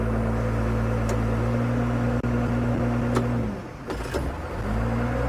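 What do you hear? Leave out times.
Diesel engine of a JCB 714 articulated dump truck running, its revs stepping up and down as it backs onto the dam and tips its load of dirt.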